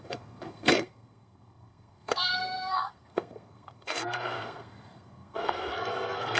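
Kitty coin bank toy playing its recorded meow several times, each one the same flat, unchanging pitch, with a few sharp plastic clicks from its lid and paw mechanism.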